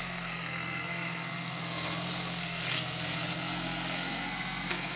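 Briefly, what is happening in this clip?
John Deere 5105 tractor's three-cylinder diesel engine running steadily under load while pulling a potato planter.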